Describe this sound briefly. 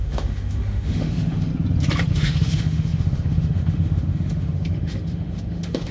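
Water splashing and dripping in irregular bursts as a plucked duck is rubbed and rinsed by hand in a bucket of water, over a steady low hum.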